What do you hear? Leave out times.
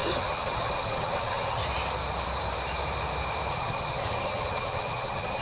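A steady, high-pitched chorus of insects with a rapid, even pulsing, running without a break.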